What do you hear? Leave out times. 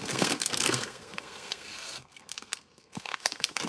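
Plastic food packets and bags crinkling and rustling in irregular bursts as they are handled and shifted about on a pantry shelf.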